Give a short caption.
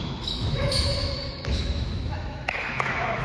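Basketball bouncing on a hardwood gym floor and sneakers squeaking as players cut and move during a pickup game, with irregular thuds throughout.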